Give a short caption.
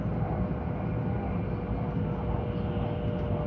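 Steady interior running noise of a Taiwan High Speed Rail 700T trainset at speed, heard from a passenger seat: a dense rumble with a low hum and a whine that slowly drops in pitch.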